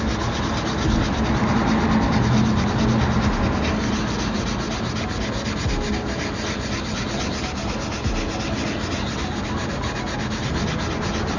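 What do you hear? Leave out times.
Cotton swab wet with mineral oil rubbing over oil pastel on Bristol board, blending the colours: a faint, steady scrubbing that swells and eases slowly.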